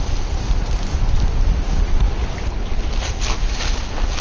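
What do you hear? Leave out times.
Wind buffeting the microphone, a steady low rumble throughout, with several short rustling bursts scattered through it.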